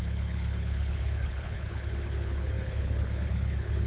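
Forklift engine idling with a steady low hum.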